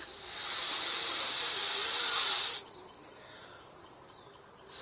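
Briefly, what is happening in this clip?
Rubber balloon being blown up by mouth.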